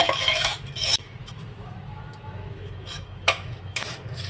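Ghee being added to a steel kadhai on a gas stove: a brief clatter of spoon and pan in the first second, then a faint low hum with a few sparse ticks from the pan as the ghee starts to melt.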